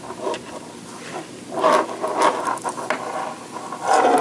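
Knitting needles clicking against each other and tapping on a table as yarn is purled, with soft scratchy rubbing of the yarn between a few sharp clicks.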